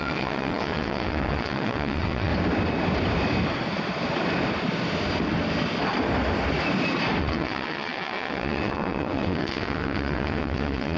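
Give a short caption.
Liebherr 974 long-front demolition excavator tearing and bending the sheet steel of a double-walled oil tank with its demolition jaws: continuous metal screeching and grinding with repeated clanks, over the excavator's running engine.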